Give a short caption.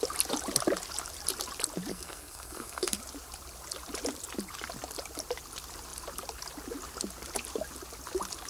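Water splashing and trickling: many small irregular splashes and drips over a steady wash.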